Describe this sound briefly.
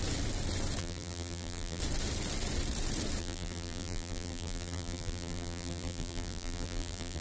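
Inside a car driving through heavy rain: a steady hiss of rain and wet tyres on the road over the low rumble of the car.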